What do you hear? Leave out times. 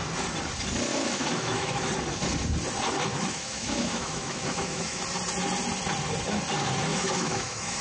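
Pressure washer with a rotary surface cleaner running over wet paving slabs: a steady hiss of water jets over the machine's low running hum.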